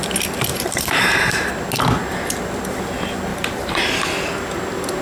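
A bunch of keys jingling, with small metal clicks against a padlock as a key is worked into it. The clicking comes in quick clusters, the loudest sharp click about two seconds in, then a few scattered ticks.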